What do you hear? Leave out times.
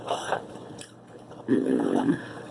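Cooked king crab leg shells cracked and pulled apart by hand: a scattering of sharp cracks and snaps.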